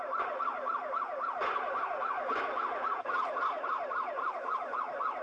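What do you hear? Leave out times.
A siren sounding continuously, its pitch sweeping up and down in quick repeated cycles.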